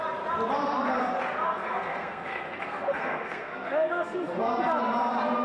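Several people's voices talking and calling out at once, overlapping, in a large indoor hall.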